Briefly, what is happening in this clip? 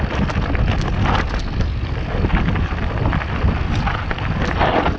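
Mountain bike rolling down a rocky singletrack: a steady rush of wind on the microphone, with the crackle and knocks of the tyres running over loose stones and the bike rattling on the rough ground.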